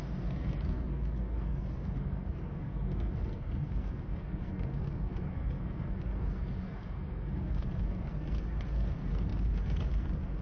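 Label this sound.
car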